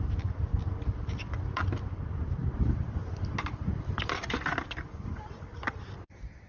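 Skateboard clacking on concrete during a no comply 180 attempt: one sharp clack about one and a half seconds in, then a quick cluster of clacks near four and a half seconds in as the board is popped and lands, over a low steady rumble.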